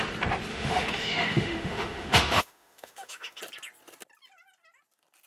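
Box cutter slicing through packing tape and cardboard on a shipping box: a scraping, rustling rasp with a sharp click near the end, lasting about three seconds before it cuts off suddenly.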